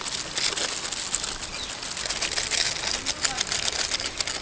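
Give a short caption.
Block of mozzarella rubbed fast against a flat metal hand grater.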